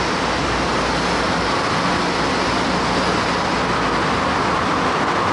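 Steady rushing noise of road traffic, growing slightly louder near the end.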